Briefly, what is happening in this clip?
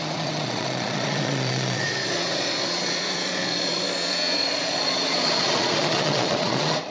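Makita miter saw fitted with an abrasive cut-off disc running at speed.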